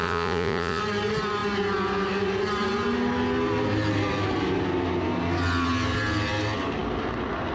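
Racing motorcycle engines out on the circuit, several at once, their pitch rising and falling as the bikes accelerate and shift. The sound drops off somewhat about six and a half seconds in.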